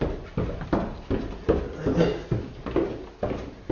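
Footsteps of two people walking down a flight of stairs, a quick run of knocks at about three to four steps a second.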